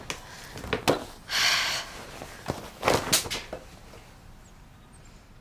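Hard-shell suitcase being opened: a few sharp clicks as the latches are worked and the lid is lifted, then cloth swishing and rustling as clothes are handled into the case, tailing off quieter near the end.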